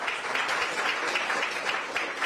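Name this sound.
applause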